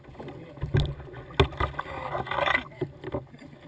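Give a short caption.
Kayak running through river rapids: water rushing and splashing against the hull and over the bow.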